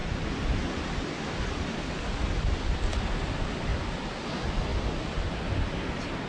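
Steady rushing noise of wind and surf, with a gusty low rumble of wind on the microphone.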